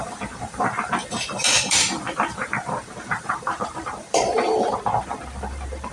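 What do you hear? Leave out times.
A metal ladle stirring fish and mung bean soup in an aluminium pan, knocking against the pan.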